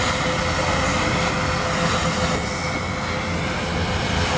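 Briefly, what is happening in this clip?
Airbus A380 airliner flying overhead in a display pass, its four turbofan engines making a continuous jet roar with a steady whining tone, growing slowly louder.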